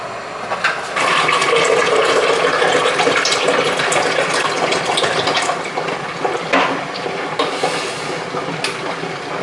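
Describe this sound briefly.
Liquid splashing and running at a Mr. Coffee drip coffee maker, with sharp clinks of a metal spoon stirring in a ceramic mug. After a sudden cut, a quieter steady hiss from a handheld garment steamer follows.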